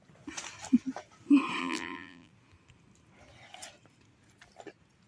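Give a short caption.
A large chained dog shaking its head.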